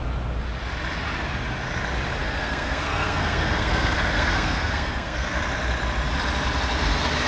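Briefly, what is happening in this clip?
Car-carrier semi truck's diesel engine running with a steady low hum as the loaded rig moves slowly along the road.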